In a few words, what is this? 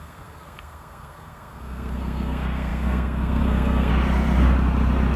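bat detector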